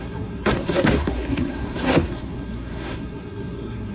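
Soft rustling and crackling of rose stems, leaves and petals being handled, in about four short bursts over a faint steady hum.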